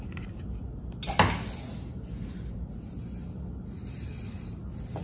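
Petoi Bittle robot dog's small leg servos moving as it rises from lying to standing, a faint rasping rustle, with one sharp clack about a second in.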